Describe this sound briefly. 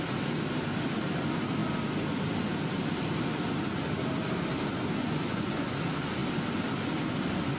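Potato chips processing line machinery running.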